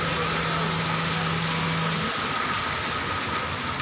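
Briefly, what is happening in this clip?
Moderate rain falling steadily on a street and shop awnings, an even hiss throughout.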